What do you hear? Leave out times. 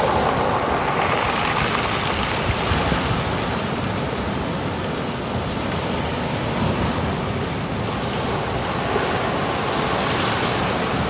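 Small sea waves breaking and washing up a sand-and-pebble beach.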